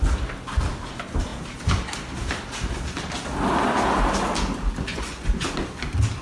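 Footsteps thudding irregularly on a hard floor as people walk, mixed with bumps from a handheld camera; a brief rush of noise comes about halfway through.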